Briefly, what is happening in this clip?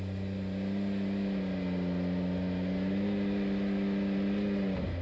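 Side-by-side UTV engine running on a trail under changing throttle.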